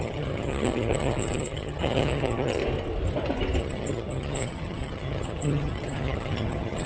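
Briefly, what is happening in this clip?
Bicycle rear-hub freewheel ticking steadily as the bike coasts, over a low rumble.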